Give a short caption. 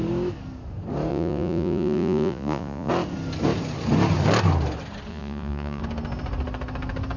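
Off-road race vehicles' engines on a dirt course. A race truck revs hard and passes close.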